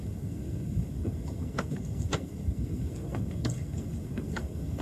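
Steady low wind rumble with scattered light clicks and knocks from a small wooden fishing boat as a handline is worked.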